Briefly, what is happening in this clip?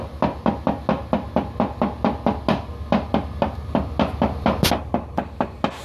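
Cleaver chopping garlic cloves on a wooden cutting board.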